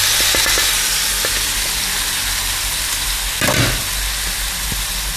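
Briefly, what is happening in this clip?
Raw chicken and tomatoes sizzling in a hot frying pan with onion masala, the hiss slowly dying down.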